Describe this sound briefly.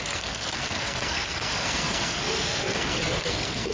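Steady hiss-like background noise of a busy store.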